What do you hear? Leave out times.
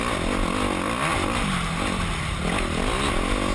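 Yamaha YZ250F four-stroke single-cylinder dirt bike engine revving up and down under hard riding over a rough dirt track, heard through a helmet-mounted camera with wind noise and occasional knocks.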